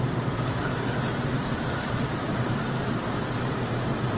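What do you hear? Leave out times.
Water-bottling line running: filling machines and conveyors carrying plastic bottles make a steady, even machine noise with faint steady tones above it.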